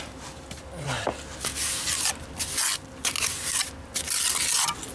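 A trowel scraping and smoothing wet cement mortar into holes in a stone foundation wall, in about half a dozen short strokes with a sharp tap about one and a half seconds in.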